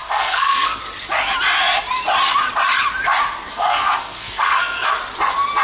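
Female western lowland gorillas screaming in a squabble, a rapid run of short shrill calls, two or three a second: a fight that breaks out when food is scarce.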